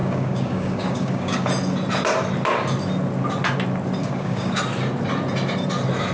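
Scattered knocks and clinks of carpentry work on a stall, the two loudest about two and two and a half seconds in, over a steady low hum.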